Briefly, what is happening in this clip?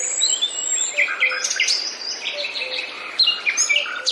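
Several songbirds chirping and singing, many quick calls and short trills overlapping, over a faint steady outdoor hiss.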